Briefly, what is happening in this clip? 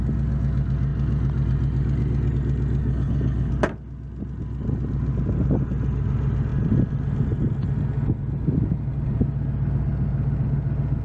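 The truck's fuel-injected 6.0-litre LS V8 idling steadily.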